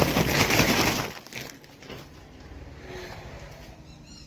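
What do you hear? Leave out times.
Wheat grain poured from a crinkling plastic sack into a steel hopper: the sack rustles and crackles over the hiss of grain sliding in, in uneven surges.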